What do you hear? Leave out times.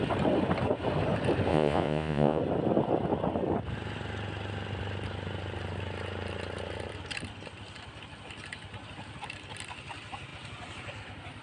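Wind buffeting the microphone over a Honda scooter's engine while riding.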